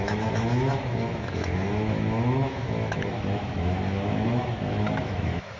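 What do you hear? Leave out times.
Cleaver knocking on a wooden chopping board a few times, single sharp chops.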